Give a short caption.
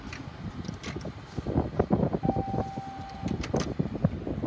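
Handling noise in a car's cabin as the camera is moved about.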